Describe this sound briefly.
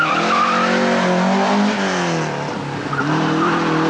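Rally car engine revving hard through a tight corner, its pitch climbing and dropping several times as the driver accelerates, changes gear and lifts off.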